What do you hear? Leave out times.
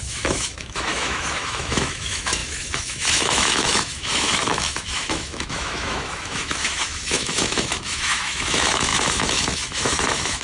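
Broken tiles of pressed powder being crushed: continuous crisp crunching and crumbling, with frequent sharp cracks.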